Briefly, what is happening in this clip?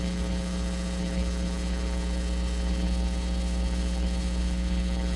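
Steady electrical mains hum with a buzzy stack of many overtones, unchanging in level and pitch throughout.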